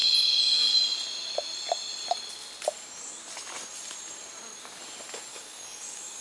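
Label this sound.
insect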